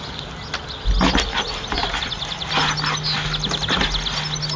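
Soft bread dough being folded, pressed and thumped by hand on a floured wooden board, giving a few dull thumps, the loudest about a second in. A quick high chirping trill runs in the background from about the middle on.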